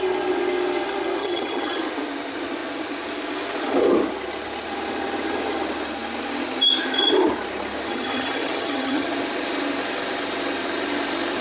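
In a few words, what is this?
forklift engine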